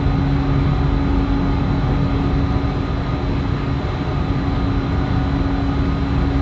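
Interior noise of an electric S-Bahn commuter train running at speed: a steady rolling rumble from the wheels on the track, with a steady electric hum and a faint high tone over it.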